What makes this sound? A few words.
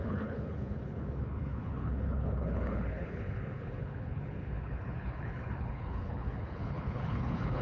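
jet engine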